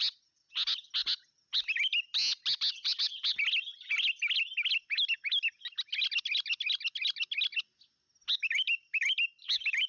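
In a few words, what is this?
bulbul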